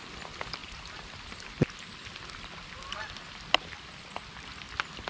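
Light rain: scattered sharp taps of drops landing close by over a soft hiss of rain on water, with a faint rising call about two and a half seconds in.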